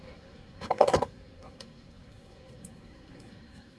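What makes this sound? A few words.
heat gun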